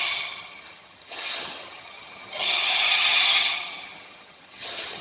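Forceful ibuki breathing of Kyokushin Sanchin kata. Long hissing breaths alternate with short sharp ones: three long breaths, with a short one about 1 s in and another about 4 s in.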